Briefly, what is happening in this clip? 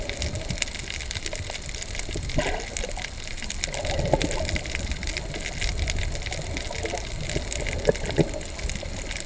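Muffled underwater sound through a GoPro Hero3's waterproof housing: a steady low rumble of moving water with intermittent swishes and scattered faint clicks.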